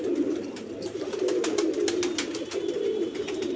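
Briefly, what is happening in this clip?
Domestic pigeons cooing continuously, several birds overlapping in a steady low warbling chorus.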